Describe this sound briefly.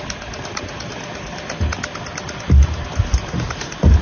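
Vintage Bing toy steam engine running, its working parts making a fast, even ticking.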